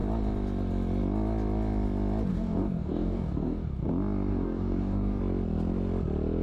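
Dirt bike engine running under throttle on a trail, the revs rising and falling with the rider's throttle, with a few quick drops and pickups about two and a half to three and a half seconds in.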